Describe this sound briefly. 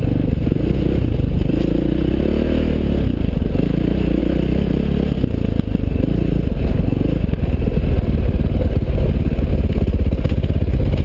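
KTM 530 XC-W dirt bike's single-cylinder four-stroke engine running under load, rising and falling in pitch as the throttle opens and closes.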